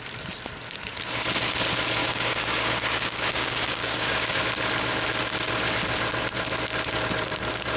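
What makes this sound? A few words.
grass fire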